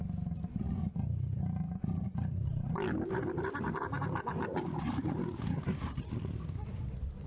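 A mating pair of leopards growling, with a louder snarling growl starting about three seconds in as the male mounts the female and lasting a few seconds. This is the growling and hissing that ends a leopard mating, which the guide puts down to the male's penile barbs hurting the female.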